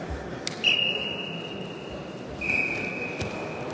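Referee's whistle blown in two long, steady, high blasts, the first about a second in and the second just under three seconds in, over the background noise of the hall. It is the signal for the wrestling bout to start.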